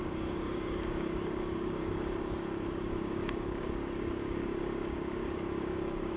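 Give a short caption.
Engine of a slowly driven vehicle running steadily, with a low rumble of road noise underneath.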